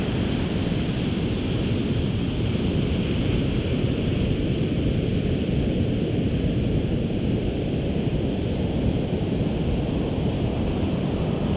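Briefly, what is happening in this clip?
Ocean surf on a beach mixed with wind on the microphone: a steady, low-pitched wash of noise with no separate wave crashes standing out.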